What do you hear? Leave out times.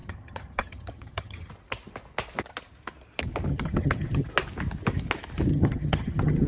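Stiletto heels clicking in quick steps on a concrete slope as someone runs uphill in them.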